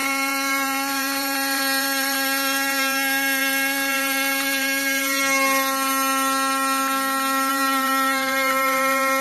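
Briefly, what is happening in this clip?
1.5 kW water-cooled spindle on a CNC router driving a carbide end mill through aluminium plate.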